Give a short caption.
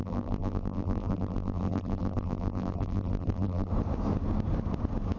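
Inside a moving car with the windows down: steady road and engine rumble, with wind buffeting the microphone in a rapid pitter-patter.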